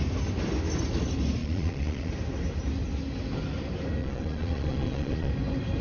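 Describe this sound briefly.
Freight train cars rolling past at a steady speed, their steel wheels running loudly and continuously on the rails.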